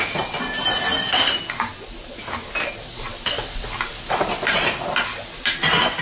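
Kitchen clatter: pans, dishes and cutlery knocking and clinking over and over, over a steady hiss.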